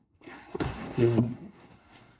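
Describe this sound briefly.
Polystyrene foam (thermocol) being cut and rubbed.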